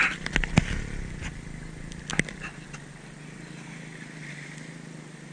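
Several sharp clicks and knocks in the first two and a half seconds, from gear or the camera being handled, then a faint steady low hum.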